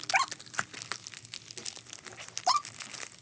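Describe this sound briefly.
A dog tearing at and crinkling the wrapping paper of a present with her mouth and paws: irregular sharp paper crackles and rips throughout.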